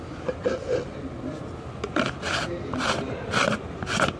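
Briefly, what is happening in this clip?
Red plastic screw lid being twisted on a clear jar.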